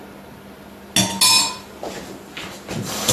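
Two sharp clinks of cutlery against dishware a little over half a second in, then a kitchen tap starts running near the end.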